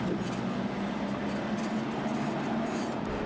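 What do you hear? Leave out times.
Steady engine and road noise heard from inside a moving vehicle, with a low hum and occasional light rattles.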